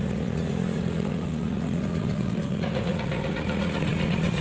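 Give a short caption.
An engine idling steadily with a fast, even clatter over a low hum.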